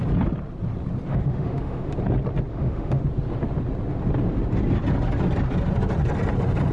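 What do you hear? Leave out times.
Automatic car wash heard from inside the car.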